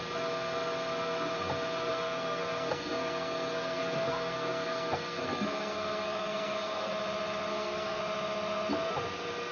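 Homemade 3D printer running as its print head moves over the top of a PLA print: a steady whine of held tones whose pitch jumps every second or two as the moves change, with a longer unbroken stretch a little past the middle.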